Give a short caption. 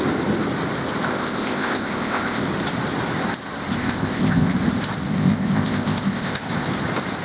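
Heavy rain and hail pouring down on the lawn, concrete path and house, a dense steady hiss with scattered sharp ticks of hailstones. Low rumbles swell and fade several times underneath.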